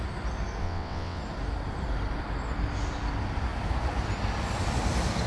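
Wind buffeting the microphone: a steady, unsteady low rumble with a faint hiss.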